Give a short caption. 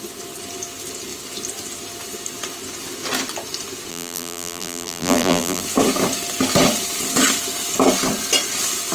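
Green chillies, bay leaves and whole spices frying in oil in a steel pot, with a steady sizzle.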